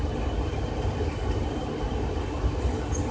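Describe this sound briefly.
A steady low rumble.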